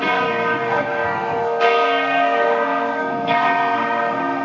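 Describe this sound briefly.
Four church bells ringing together in a continuous peal, their strikes overlapping and each tone ringing on long after it is struck.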